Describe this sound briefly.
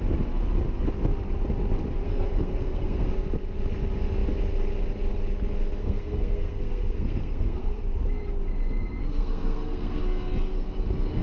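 BMW E92 M3's 4.0-litre V8 with an aftermarket X-pipe exhaust running hard at track speed, heard from inside the cabin: its pitch climbs under acceleration and drops off several times as it shifts and slows, over steady tyre and wind noise.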